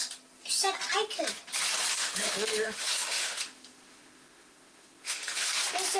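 A plastic bag of shredded cheese crinkling and rustling in hand as the cheese is sprinkled onto a pie, in two spells with a quieter stretch of about a second and a half between them. A steady low hum runs underneath.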